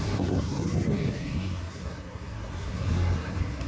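A car engine idling, a steady low hum, with a short choppy burst of louder sound about half a second to one and a half seconds in.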